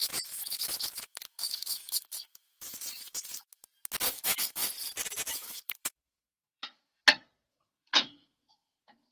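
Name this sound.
wood lathe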